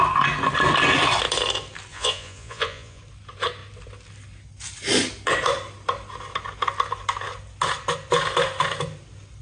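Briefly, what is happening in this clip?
Clicks and rattles of an Alvey 650A side-cast fishing reel being reassembled by hand: the plastic spool and its metal backplate and reel-foot clamp knocking together in several short spells with quiet gaps. A faint steady low hum runs underneath.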